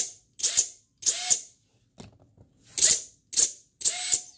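FPV quadcopter brushless motors driven by a DALRC 40 A ESC, spun up and cut back to zero throttle about six times in quick succession. Each one gives a short whirring burst whose pitch rises and then holds. This is a bench test to expose a motor desyncing on the ESC.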